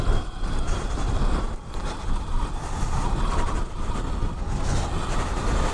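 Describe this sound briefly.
Sur Ron X electric dirt bike ridden along a rough dirt track, heard through a microphone inside the rider's helmet: a continuous uneven rumble of wind and bumps.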